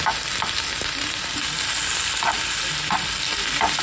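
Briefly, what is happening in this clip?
Spinach and onion sizzling in oil in a nonstick frying pan as they are stir-fried, with sharp knocks of the utensil against the pan.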